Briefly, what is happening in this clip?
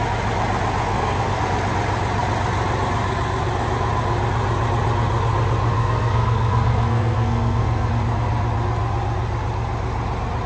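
Chizu Express HOT3500-series diesel railcar standing at the platform with its diesel engine idling, a steady low drone.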